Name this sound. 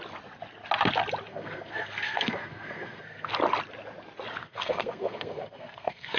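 rooster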